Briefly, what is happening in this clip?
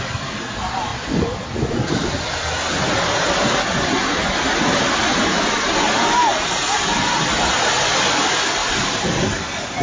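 Lembah Anai waterfall and river in flash flood (galodo): a loud, steady rush of muddy floodwater pouring down the falls and churning through the flooded channel.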